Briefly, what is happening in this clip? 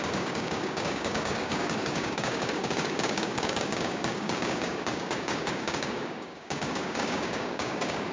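A batteria, a long chain of street firecrackers, going off in a dense, rapid, continuous run of bangs, with a few brief lulls.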